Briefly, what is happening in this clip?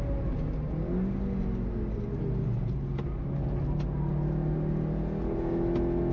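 A 2019 VW Golf 7.5 GTI TCR's turbocharged 2.0-litre four-cylinder, heard from inside the cabin while it is driven hard, its pitch holding steady in stretches and stepping at gear changes.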